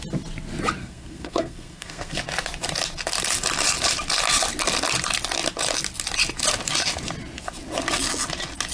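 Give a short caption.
Foil wrapper of a Panini Prizm football trading-card pack being torn open and crinkled by gloved hands, in two spells of crackling.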